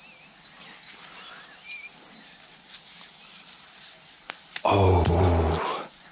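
A cricket chirping steadily in a high, even pulse, about three chirps a second. About four and a half seconds in, a louder low sound lasting about a second cuts in, with a sharp click in the middle.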